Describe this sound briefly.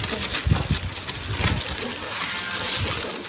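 Plastic packing wrap crinkling and rustling as packing material is pulled out of a new Canon printer, with low handling knocks.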